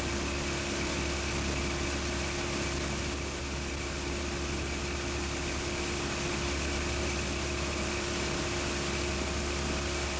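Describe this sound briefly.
Motorboat engine running at a steady speed, heard from on board, a constant low hum with steady tones above it.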